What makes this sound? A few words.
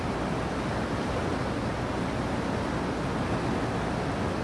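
river rapids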